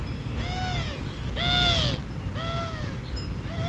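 An animal calling three times, about a second apart. Each call lasts about half a second and rises then falls in pitch, and a fainter short call comes near the end.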